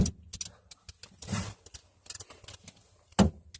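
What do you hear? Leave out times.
An adjustable wrench used as a hammer, tapping a steel shaft key into the keyway of a chain-drive sprocket: sharp metal-on-metal clinks that ring.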